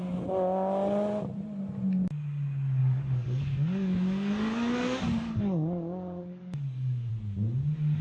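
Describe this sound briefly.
Rally car engine at full throttle, its pitch climbing and falling again and again as it revs up, shifts and lifts for the bends.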